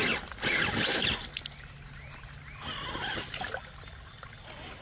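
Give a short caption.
Creek water trickling and pouring around rocks, with two longer bursts of noise from a radio-controlled rock crawler working its way over a log.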